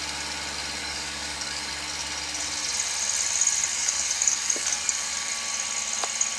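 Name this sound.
milling machine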